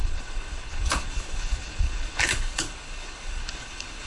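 Marlin 336 .30-30 lever-action rifle being handled at the bench: four sharp metallic clicks from its action, the last two close together about two and a half seconds in. A low steady wind rumble on the microphone underneath.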